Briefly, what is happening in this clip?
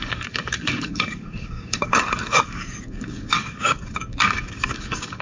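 Metal parts of a VW Beetle front hood latch clicking and clinking as a painted steel cover piece is handled and fitted onto the latch by hand.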